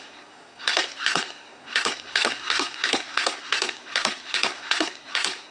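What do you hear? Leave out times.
Airsoft GI G4-A5 airsoft electric rifle firing quick single shots at a cardboard box target, each a sharp crack.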